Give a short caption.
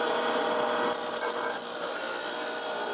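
Bandsaw running and cutting a stacked pack of maple pieces.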